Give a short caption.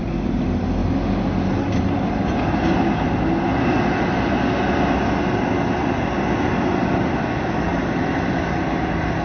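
Hidromek HMK 102S backhoe loader's diesel engine working as the machine moves and pushes fill dirt.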